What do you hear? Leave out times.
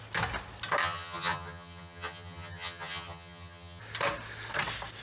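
Hydraulic floor jack being pumped by its handle to raise the rear axle and load the new springs.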